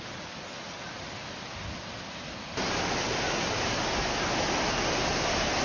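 Steady outdoor ambience with no distinct source: a quiet, even hiss with one short click a little under two seconds in, then an abrupt step up about three seconds in to a louder, steady rushing noise.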